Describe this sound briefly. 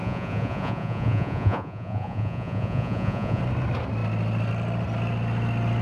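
New Holland L775 skid steer's engine running steadily as the machine is driven and its loader worked, with a wavering whine above the engine note.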